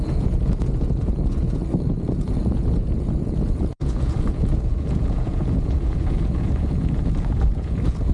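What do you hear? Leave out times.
Wind rushing over the camera microphone and bicycle tyres rumbling on a gravel dirt road during a fast mountain-bike descent. It is a loud, steady rush, heaviest in the low range.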